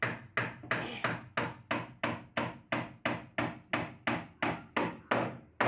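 Steady hammering, about three blows a second, each with a short ring: nails being driven into a plywood counter top on its wooden frame. The last blow comes after a slightly longer gap near the end.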